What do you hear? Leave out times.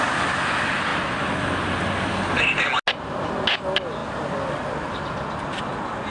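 Street ambience: a steady hiss of road traffic from passing cars, with faint voices in the background.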